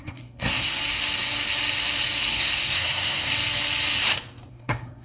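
Small cordless electric screwdriver running steadily for about three and a half seconds as it drives a screw into a plastic laptop bottom cover, then stopping abruptly. A single sharp click follows about half a second later.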